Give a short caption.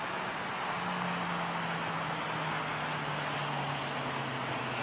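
Airport ambience.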